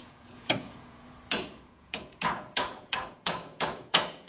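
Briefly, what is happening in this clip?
Sharp metal clicks from a wrench tightening a brake line fitting on the caliper. There are two single clicks.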